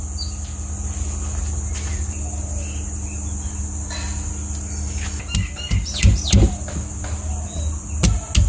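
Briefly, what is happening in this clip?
Stone roller on a flat grinding stone, crushing chopped lovi fruit: a steady rolling grind broken by clusters of sharp stone-on-stone knocks, with faint bird chirps.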